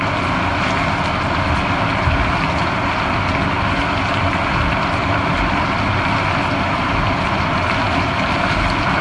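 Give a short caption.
Steady, even rushing noise, with a few faint soft clicks as tongs toss penne in cream sauce in a frying pan.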